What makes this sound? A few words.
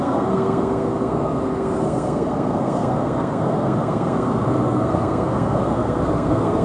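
diesel train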